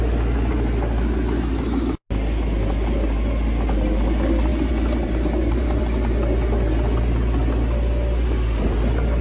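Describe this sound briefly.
Diesel engine of a small crawler bulldozer running steadily as it pushes a pile of dirt and stone.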